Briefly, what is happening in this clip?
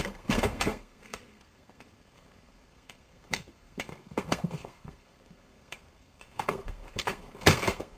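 Irregular knocks, bumps and clatter on a wooden trunk, in scattered clusters.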